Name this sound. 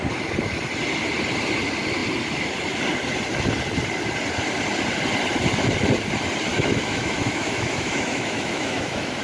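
ocean waves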